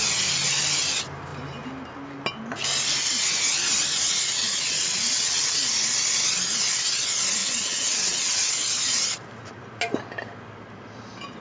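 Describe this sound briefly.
Aerosol brake cleaner spraying onto a new brake rotor to wash off its machining oil, in two long hissing blasts.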